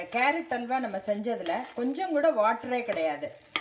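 A spoon stirring thick carrot halwa with ghee in a metal pan, with a light frying sizzle under someone talking. There is one sharp click a little before the end.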